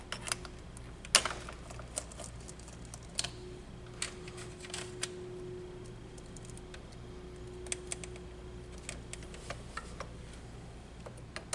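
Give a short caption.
Hands working a plastic GFCI circuit breaker and its wires inside a metal breaker panel.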